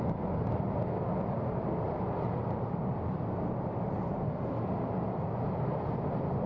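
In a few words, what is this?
volcano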